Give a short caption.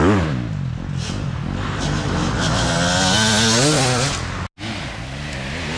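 Off-road dirt bike engines revving up and down as riders work along a wooded enduro trail.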